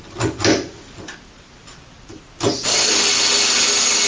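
Small hand-held electric screwdriver driving a Phillips screw into a screen-mount bracket arm. A few light clicks in the first second, then the motor runs steadily for about two seconds and stops near the end.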